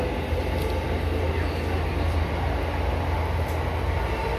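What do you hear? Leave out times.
Tokyo Metro Chiyoda Line train running between stations, heard from inside the passenger car as a steady low rumble.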